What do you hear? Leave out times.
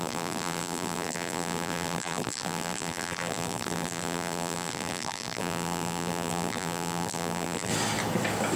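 Scattered small clicks and taps of stainless steel hex-head screws and a hex key being handled and fitted into a radar mount's plate.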